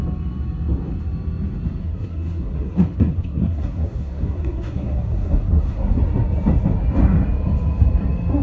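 Interior running sound of a Hanshin 5700 series EMU under way: low wheel-and-track rumble with faint steady whines from its Toshiba IGBT VVVF inverter and permanent-magnet synchronous motors. Rail-joint clacks sound now and then, a little louder toward the end.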